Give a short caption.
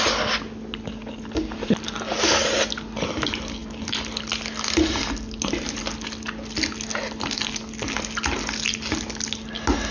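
Close-up eating sounds of rice and kadhi eaten by hand: wet chewing, lip smacks and fingers squishing and mixing the soft rice and curry, in short irregular clicks with a few louder bursts, over a faint steady low hum.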